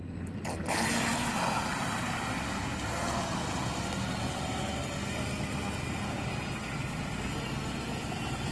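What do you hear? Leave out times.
Radio-controlled model speedboat running across open water.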